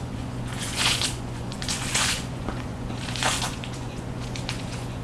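Bamboo sushi mat rustling and crackling in four short bursts as it is pressed and rolled tight around a nori roll.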